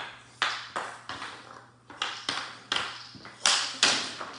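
Plastic mini hockey sticks clacking on a hardwood floor and striking a small ball in quick, irregular taps, about eight sharp hits in under five seconds.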